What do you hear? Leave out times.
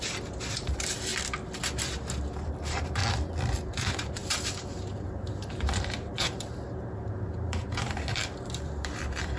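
A long kitchen knife sawing and scraping through a baked cassava pone in its pan, in short, irregular repeated strokes.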